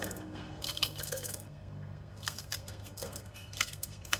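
Kitchen scissors snipping fresh red chillies into short pieces: a series of faint, crisp snips at an uneven pace.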